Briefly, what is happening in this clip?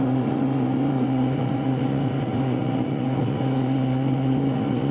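Small outboard motor running steadily, pushing the boat along at a constant low speed, with a slight shift in its tone a few times.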